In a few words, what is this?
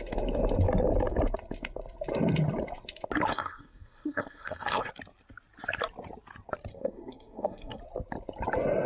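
water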